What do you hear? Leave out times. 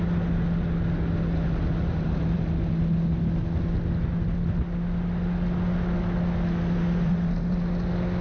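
Honda CBR1000RR's inline-four engine running at a steady cruise, its pitch dipping and rising slightly a few times, with wind rushing over the microphone.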